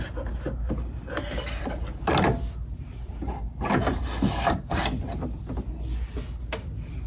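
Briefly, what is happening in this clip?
Hands fitting a plastic embroidery hoop into the embroidery unit of a Brother Luminaire XP1: fabric and plastic rubbing and scraping, with a few sharp clicks.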